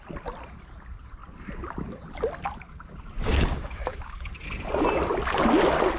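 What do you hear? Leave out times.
Scattered clicks and rustles of handling and movement.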